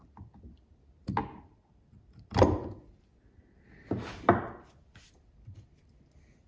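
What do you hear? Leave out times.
Needle-nose pliers clicking and scraping against a chainsaw piston as a circlip is worked into the wrist-pin groove: faint small taps and several sharp metallic clicks.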